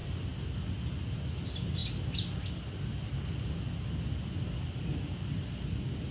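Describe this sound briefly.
Steady high-pitched chorus of insects, with a low steady rumble underneath and a few short, scattered high chirps.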